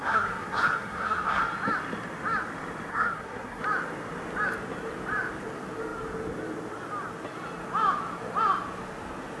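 Crows cawing over and over in short calls, about two a second, pausing midway and starting again near the end. Underneath is a faint steady drone from the approaching KiHa 110 diesel railcar.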